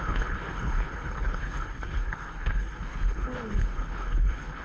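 Horse cantering on a sand track, its strides giving a steady rhythm of low thuds, about two a second, with wind on the microphone.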